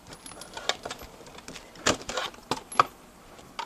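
Scattered light metallic clicks and clinks of a half-inch wrench and socket working on steel bolts, as the transmission-side bolts of an engine case are loosened and taken out.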